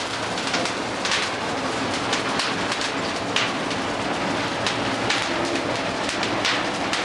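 Dry Christmas tree burning, engulfed in flames: a steady rushing noise with frequent sharp crackles and pops scattered throughout.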